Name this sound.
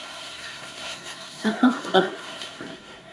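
woman's voice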